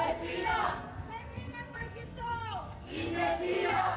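A group of protesters shouting a slogan chant together, with two loud shouted phrases: one right at the start and another about three seconds in.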